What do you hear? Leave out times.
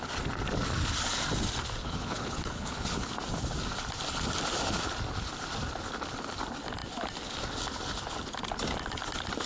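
Wind buffeting an action camera's microphone on a moving mountain bike, with tyre noise and frequent clicks and rattles from the bike over the trail.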